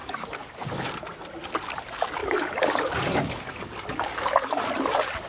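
Water trickling and gurgling irregularly.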